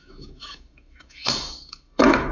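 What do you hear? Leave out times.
Tarot cards being shuffled and slapped down onto a tabletop: a dozen or so sharp taps and slaps at uneven intervals.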